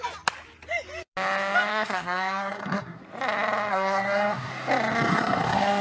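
White Mazda MX-5 Miata convertible driven hard in a parking lot: a loud sustained engine-and-tyre note whose pitch rises and falls, with tyre squeal. It begins abruptly after about a second and a half of children's voices and laughter.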